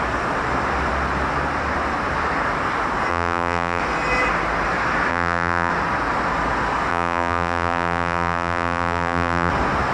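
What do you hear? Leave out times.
City street traffic: a steady, continuous wash of passing vehicles' tyres and engines with a low engine hum underneath.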